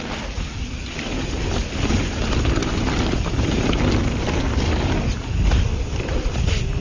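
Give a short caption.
Mountain bike descending a dirt singletrack, heard through a GoPro's microphone: a steady rush and low rumble of wind and tyres on dirt, with frequent clicks and rattles from the bike over bumps.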